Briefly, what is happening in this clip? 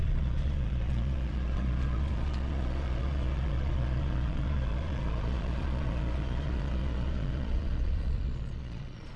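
Thaco Forland truck's diesel engine pulling hard and steadily as the log-laden truck crawls up a steep dirt track.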